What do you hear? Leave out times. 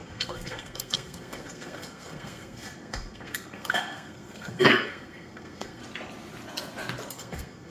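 Cutlery clinking and scraping against plates during a meal: scattered light clicks and knocks.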